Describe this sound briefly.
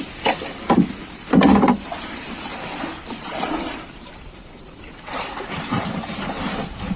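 A few hollow knocks against a wooden canoe as a person shifts his weight at its bow.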